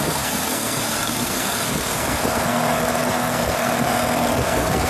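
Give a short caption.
Toyota Land Cruiser F-series carbureted inline-six engine running steadily at raised speed, held at about 2,400 rpm, the cruising speed at which its oil pressure should read 50 PSI.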